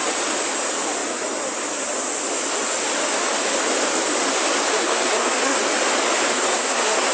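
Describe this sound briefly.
Small waves breaking and washing up a sandy beach, a continuous surf noise that swells and eases gently, with a steady high hiss underneath.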